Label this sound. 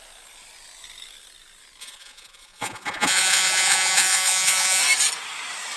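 angle grinder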